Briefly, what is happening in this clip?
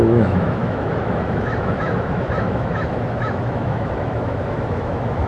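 American crows cawing.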